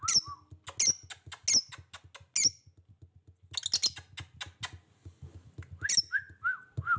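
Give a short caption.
A lovebird and a budgerigar calling.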